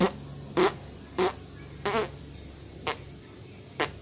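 A man forcing about five short puffs of air out through pursed lips, each a brief pop, with the gaps between them widening. It is reverse packing: the throat is used as a pump to push out air still left after a full exhale.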